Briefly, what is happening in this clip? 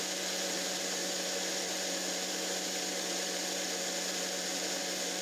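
Otis 3-speed personal blender motor running steadily, blending a jar of smoothie, with an even hum and whir.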